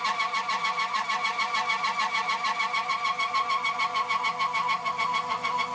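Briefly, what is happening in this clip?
4-inch, 40-tooth side milling cutter slotting aluminum at 400 RPM on a Tormach PCNC 1100 mill.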